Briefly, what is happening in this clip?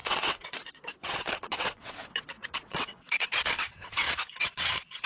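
A steel punch scraping and knocking against a brake rotor and wheel hub assembly in quick, irregular strokes, with a faint metallic ring on some of them.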